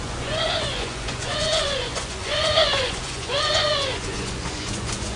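A bird calling four times, about a second apart, each call a short rise and fall in pitch.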